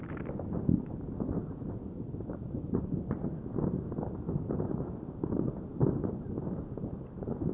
geesow: salveymühlenweg - the city, the country & me: new year's eve fireworks
on a hill overlooking the lower oder valley, new year's eve fireworks from around the valley, church bells
the city, the country & me: january 1, 2014